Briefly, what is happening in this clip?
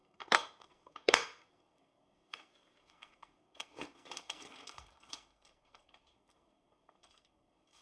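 Paper sheets and plastic meat packaging rustling and crinkling in short, irregular bursts as sliced raw meat is portioned out by hand. Two sharp knocks.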